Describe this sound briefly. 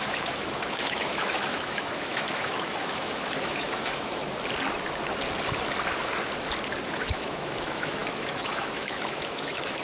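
Seawater washing and trickling around a rock pool on a rocky shore, a steady wash with scattered small ticks. A few sharp knocks stand out.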